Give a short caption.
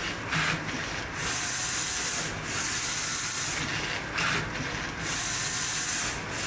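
LEGO SPIKE Prime brush-pen drawing machine running.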